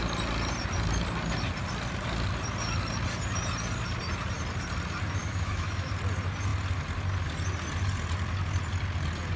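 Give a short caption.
OM crawler tractors' diesel engines running steadily under load while ploughing.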